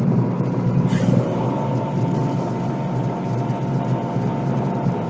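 Air compressor running steadily and loud, heard muffled through a closed glass door, as a blow gun blows compressed air into a fan heater to clear out dust; a brief sharper hiss of air about half a second in.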